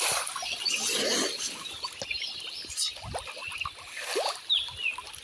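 Fish feed pellets scattered by hand onto a tilapia pond, pattering onto the water with small splashes in several short irregular bursts.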